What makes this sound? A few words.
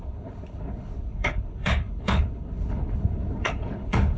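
hand tool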